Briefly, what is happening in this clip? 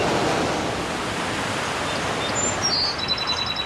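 Waterfall rushing steadily.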